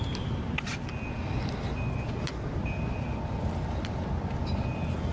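Outdoor street ambience: a steady low rumble, with short high-pitched chirps repeating at uneven intervals and a few sharp clicks, the loudest about a second in.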